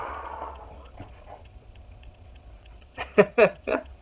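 A man laughing excitedly in a few short bursts near the end. At the start a brief breathy rush of sound fades away over about a second.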